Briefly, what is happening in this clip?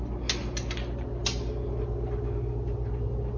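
A steady low hum with about five short, sharp clicks and taps scattered through it.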